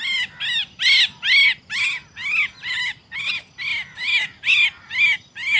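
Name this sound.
myna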